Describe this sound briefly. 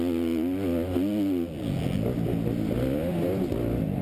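KTM motocross bike engine racing hard, its pitch climbing and falling again and again as the rider works the throttle and gears, with brief drops when he shuts off, over a steady rushing noise, heard from the rider's helmet camera.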